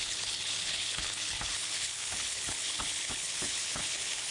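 Vegetarian mince sizzling in hot oil on high heat in a non-stick frying pan, with a slotted spatula tapping and scraping the pan about two or three times a second as it breaks the mince into crumbs.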